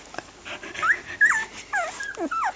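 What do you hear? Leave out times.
Week-old rough collie puppies whimpering while nursing.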